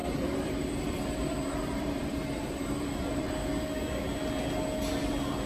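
Steady machinery hum from an automatic candy-bar boxing machine, an even drone with a faint steady whine.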